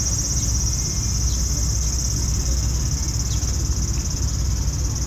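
A chorus of cicadas singing in a steady, high-pitched drone, over a low rumble, with a few faint short chirps.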